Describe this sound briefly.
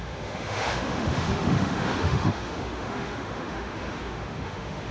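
Sea waves washing, with wind blowing across the microphone.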